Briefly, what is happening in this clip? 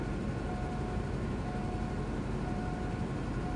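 Steady rumble of a stationary diesel passenger train idling.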